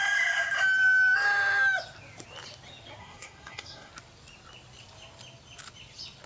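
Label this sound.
rooster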